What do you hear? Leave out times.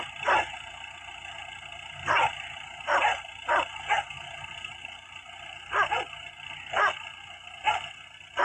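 Dogs barking.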